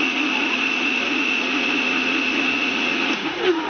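Soni kitchen mixer grinder running at full speed with a steady high whine, blending cut apple and banana. About three seconds in it is switched off and the whine falls away as the motor spins down.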